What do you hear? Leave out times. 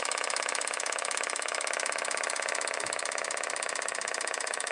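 Old Italian Z-motor compressed-air model engine running steadily, spinning a 7-inch pusher propeller at low, powered-glide power as the regulated air pressure tapers off.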